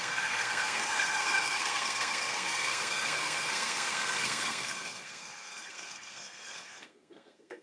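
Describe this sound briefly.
Model railway train running on the track, its small electric motor whining over the rolling of wheels on rails, growing steadily louder as it approaches.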